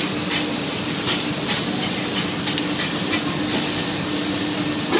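Beef filet steaks sizzling on a charcoal grill: a steady hiss with scattered sharp crackles, over a steady low hum.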